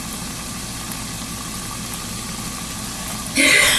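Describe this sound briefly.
Food sizzling steadily in a pan on the stove.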